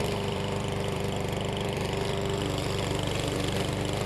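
Craftsman C459-36401 push mower's MTD overhead-valve single-cylinder engine running at a steady speed, freshly started after priming three times on a mower that had sat for a couple of days.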